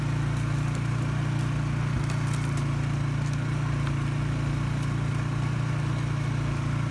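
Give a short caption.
Polaris Sportsman 570 ATV's single-cylinder engine running steadily at low trail speed.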